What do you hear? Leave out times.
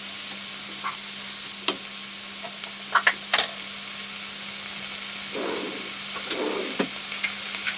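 Shredded cabbage and carrot stir-frying in a nonstick wok: a steady sizzle, with frequent short knocks and scrapes of a wooden spatula against the pan as the vegetables are tossed.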